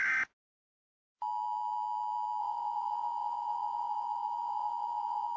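Emergency alert signalling: a harsh, buzzy data-burst header ends just under half a second in, and after a brief silence a steady, loud emergency-alert attention tone near 1 kHz begins and holds.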